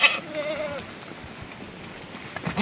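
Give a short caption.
Small livestock bleating.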